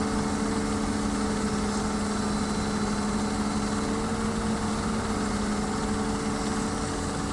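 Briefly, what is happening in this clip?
Hitachi hydraulic excavator's diesel engine running steadily while it digs soil and loads it into a dump truck, the hum shifting slightly in pitch now and then as the load changes.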